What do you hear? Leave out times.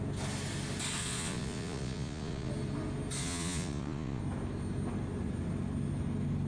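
Oxygen-fed ozone generator running with a steady low hum, broken by hisses of gas.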